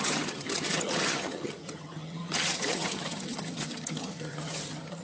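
Clear plastic bag crinkling and rustling in bursts as raw chicken is handled inside it with flour batter mix.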